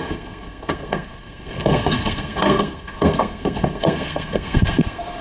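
Plastic clicks and rustling of hands handling wiring and fitting a fuse holder cap under a car's dashboard: a few short sharp clicks, the loudest about two and a half seconds in, with a faint falling tone near the end.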